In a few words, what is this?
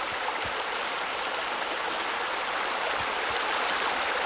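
water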